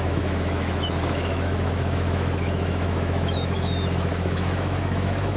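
Boat engine running steadily, a constant low drone. Gulls give a few short, faint high calls over it, about a second in and again around three to four seconds in.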